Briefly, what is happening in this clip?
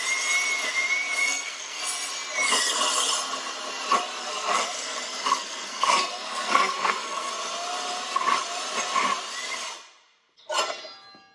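Milwaukee M18 Fuel 2982-20 cordless metal-cutting circular saw with a 42-tooth carbide blade cutting through 3/8-inch steel plate: a steady high whine under a loud cutting hiss, with repeated sharp chatter spikes as the teeth bite the steel.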